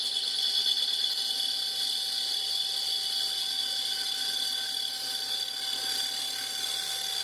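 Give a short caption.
Small HQ400 lathe-mill-drill spinning a rusty Triumph motorcycle rear brake drum while a boring bar cuts its inside braking surface dry, giving a steady high-pitched whine over the machine's hum. The bar is flexing in the cut.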